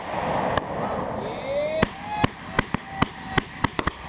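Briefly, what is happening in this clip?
Fireworks display: aerial shells and stars bursting in a dense, continuous run of sharp bangs and crackles, many in quick succession, with no gaps.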